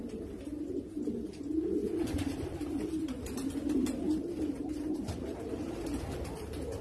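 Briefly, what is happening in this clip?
Iranian pigeons cooing: a dense, unbroken run of overlapping low coos from several birds in a loft.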